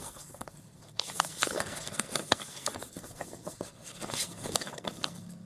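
Folded paper poster being unfolded and handled: crisp paper rustling and crackling, quieter at first and busier from about a second in.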